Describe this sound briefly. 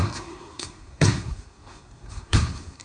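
A basketball dribbled on a stone patio.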